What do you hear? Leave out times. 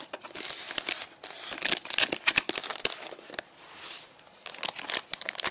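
Clear plastic packaging bags crinkling as they are handled, a continuous run of crackles and rustles that swells and fades.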